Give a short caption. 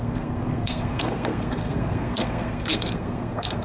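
Plastic corrugated split loom tubing being handled and worked over a bundle of wires, giving irregular sharp clicks and crinkles.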